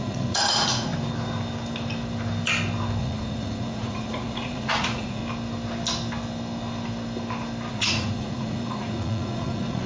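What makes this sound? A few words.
cutlery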